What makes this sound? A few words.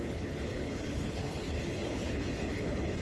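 freight train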